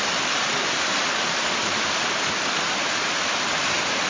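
Steady rush of a fast river running over rapids.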